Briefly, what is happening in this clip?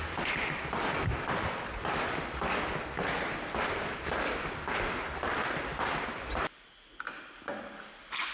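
Footsteps on a littered hard floor, crunching and scuffing over plaster debris, with scattered knocks and thuds.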